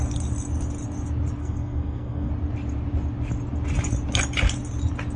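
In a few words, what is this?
bell ball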